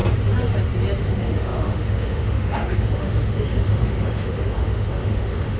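Steady low rumble inside an NJ Transit Multilevel rail coach, heard from the door vestibule as the train rolls slowly along a station platform to pull in.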